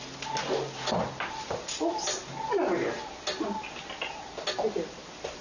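Metal bit and buckles of a bridle clinking and clicking as a horse is bridled, with a short falling whine about two and a half seconds in.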